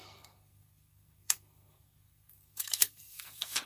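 Fingernail picking at and peeling a protective plastic film off a clear hard plastic phone case back: one sharp click about one and a half seconds in, then a cluster of crackly clicks near the end as the film comes away.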